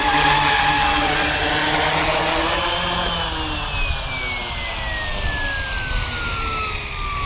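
Goosky E2 200-size RC scale helicopter's electric motor and main rotor running on the ground, then spooling down: from about three seconds in, the motor whine falls steadily in pitch as the rotor slows after touchdown.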